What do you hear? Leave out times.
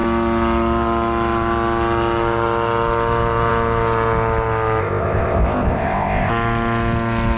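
Radio-controlled model T-28 Trojan's engine and propeller running through its approach and landing, the pitch dipping and rising a few times as the throttle is worked.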